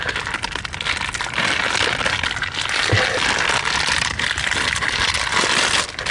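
Clear plastic bag crinkling as bannock mix and water are squeezed and kneaded by hand inside it. It is a dense crackle that grows louder about one and a half seconds in.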